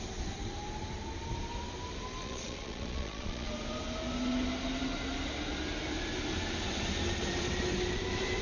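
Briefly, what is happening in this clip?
Seibu Railway 2000 series electric train pulling away from a station. Its traction motors whine in several tones that rise steadily in pitch as it gathers speed, over a low rumble of wheels on rail.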